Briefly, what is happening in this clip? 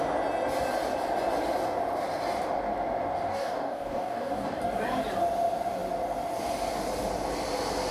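Kawasaki–CRRC Sifang C151B metro train running between stations, heard from inside the passenger car.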